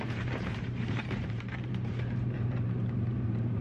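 A styrofoam takeout container being handled and shifted about, with many small scrapes and clicks, over a steady low hum.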